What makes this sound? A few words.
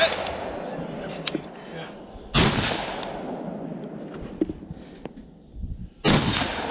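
rifle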